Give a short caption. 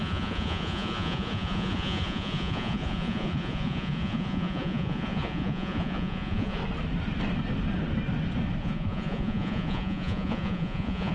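Passenger coaches of a charter train rolling past close by, their wheels clicking steadily over the rail joints in a continuous clickety-clack.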